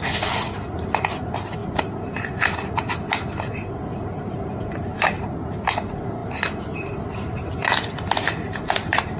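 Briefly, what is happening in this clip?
Scattered sharp plastic clicks and light handling rubs as a lens cap is worked onto a Canon 24-50 mm kit lens and pressed until it locks.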